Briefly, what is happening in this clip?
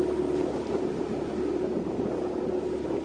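A small boat's outboard motor running steadily under way, with a constant drone and wind rushing over the microphone.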